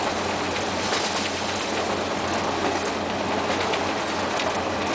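Diesel-electric locomotive running along the track, heard from inside its cab: a loud, steady mix of engine hum and wheel-on-rail noise, with a few clacks from the rail joints.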